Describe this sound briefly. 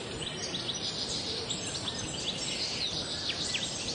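Looped nature-ambience background track: a steady high outdoor hiss.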